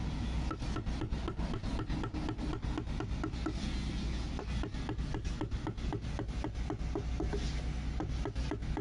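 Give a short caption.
Mallet striking the wooden handle of a carving chisel as it cuts into a wooden board.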